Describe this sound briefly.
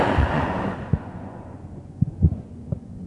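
Irregular low thumps from a handheld camera being carried at walking pace.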